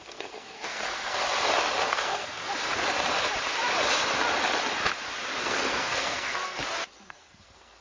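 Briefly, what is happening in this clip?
Snow crunching and scraping as plastic toy trucks are dragged and pushed through it, with small knocks and bumps.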